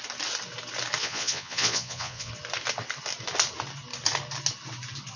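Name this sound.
plastic bag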